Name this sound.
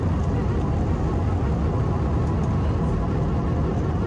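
airliner cabin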